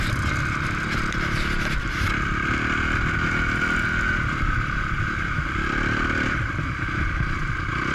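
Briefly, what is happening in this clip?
Dirt bike engine running as the bike is ridden along a trail, the pitch rising and falling as the rider revs and shifts.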